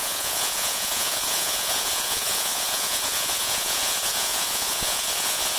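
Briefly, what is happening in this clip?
'Amazing' firework fountain by Cutting Edge Fireworks spraying sparks with a loud, steady hiss.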